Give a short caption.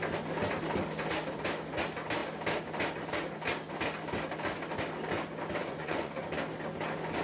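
Forge-shop machinery running: a steady hum under rapid, uneven metallic knocking and clatter.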